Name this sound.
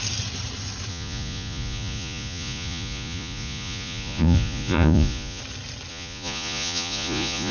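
frying food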